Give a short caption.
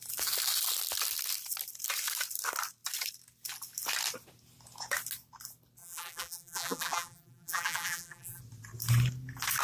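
Plastic wrapping being peeled, torn and crinkled off a Mini Brands capsule ball, in irregular crackly rustles with short pauses.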